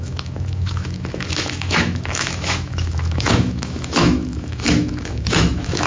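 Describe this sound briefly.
Hands squeezing and stretching a large mass of slime mixed with foam beads: irregular sticky pops and crackles, with two brief lulls.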